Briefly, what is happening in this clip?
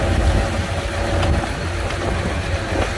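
Heavy diesel earthmoving machinery at work.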